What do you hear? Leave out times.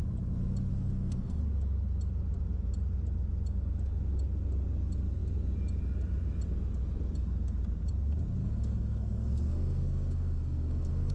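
Boosted 408 cubic-inch LS V8 running under way, heard from inside the car's cabin.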